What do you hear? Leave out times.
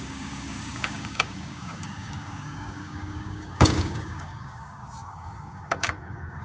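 Hand tools and chainsaw parts knocking and clicking on a workbench while the chain of a Stihl MS-192T is tensioned with a screwdriver and the bar's side cover is handled.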